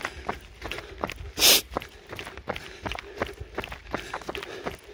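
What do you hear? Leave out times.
A runner's footfalls on an asphalt road, a steady rhythm of light steps.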